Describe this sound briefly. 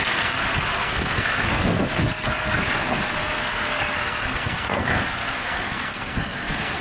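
Side-loading recycling truck running while its hydraulic arm lifts a wheelie bin, tips it into the hopper and lowers it back down.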